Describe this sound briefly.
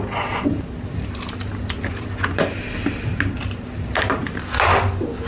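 Plastic crackling as a tray of shrimp is cut open.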